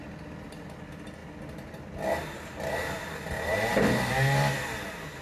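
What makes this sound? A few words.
engine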